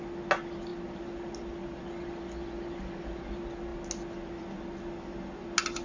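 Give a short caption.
Scattered small clicks and clinks of hands handling wires and parts inside an open stereo receiver chassis, over a steady background hum.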